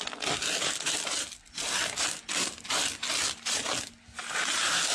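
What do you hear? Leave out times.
Washed sapphire gravel being pushed and spread by hand across a sheet-metal sorting table, the pebbles scraping and rattling in irregular bursts.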